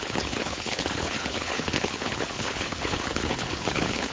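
Steady rain falling, with many individual drops striking close by.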